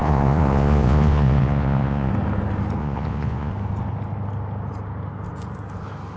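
A car driving past. Its engine hum and tyre noise swell to a peak about a second in, then fade away slowly.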